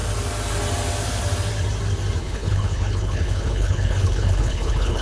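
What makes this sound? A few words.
boat engine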